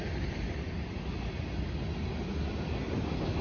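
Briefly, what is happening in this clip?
Florida East Coast freight train rolling past at close range: a steady rumble of hopper and freight car wheels clattering over the rails.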